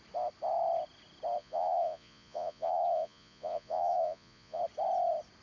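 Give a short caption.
A spotted dove cooing.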